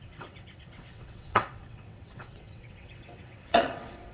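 Two sharp knocks about two seconds apart as a step ladder is set in place and the metal curtain rod hardware is handled; the second knock is louder, with a brief metallic ring. Insects chirp faintly throughout.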